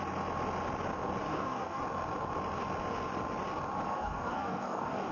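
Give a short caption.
Motorcycle engine running under way with heavy wind noise, heard from on board behind the windscreen.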